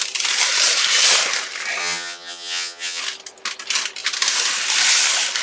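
A black bag and the packaging being shoved into it rustling and crinkling in irregular bursts.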